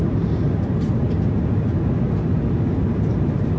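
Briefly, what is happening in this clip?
Steady, loud low drone of a Boeing 777-300's economy cabin at cruise: engine and airflow noise from the airliner, with a few faint clicks.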